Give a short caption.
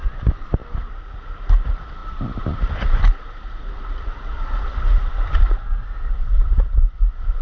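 Water rushing along a water slide with a low rumble, as a rider slides down, with scattered knocks.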